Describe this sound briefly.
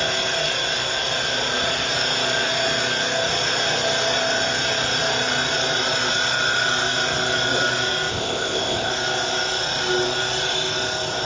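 STL1530 CNC wood turning lathe cutting a wooden spindle: the spindle motor and stepper-driven tool carriage run with a steady mechanical whine of several shifting tones over the hiss of the cutter shaving wood.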